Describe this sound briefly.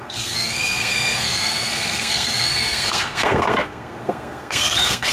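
Cordless drill with a brad point bit boring into white oak.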